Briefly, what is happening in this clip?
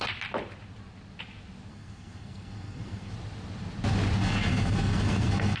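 Snooker balls clicking.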